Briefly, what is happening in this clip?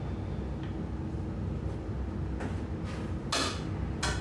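Kitchen work: utensils and cookware clicking, knocking and clattering over a steady low hum.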